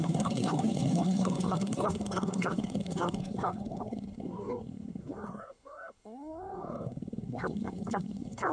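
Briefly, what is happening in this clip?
Sharp-tailed grouse displaying: a dense, fast rattle of stamping feet and tail feathers.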